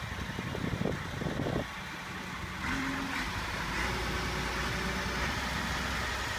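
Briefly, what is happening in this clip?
Cat 924G wheel loader's diesel engine running steadily.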